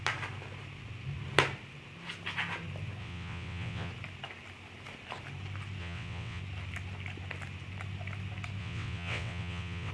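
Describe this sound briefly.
A dog chewing and tearing a paper birthday card: scattered crinkles and crackles of paper and mouth noises.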